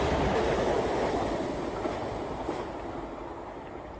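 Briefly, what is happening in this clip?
Electric regional passenger train crossing a concrete railway viaduct.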